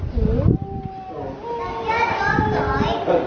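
Voices of children and adults talking and calling out in the background, with no clear words.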